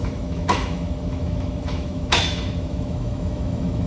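Glass entrance door being opened, giving two sharp clicks about a second and a half apart, the second louder with a short ring, over a steady low room hum.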